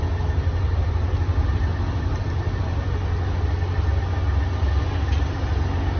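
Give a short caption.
Diesel semi-truck engine idling: a steady low rumble.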